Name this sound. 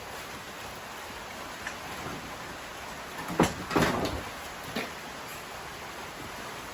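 sacks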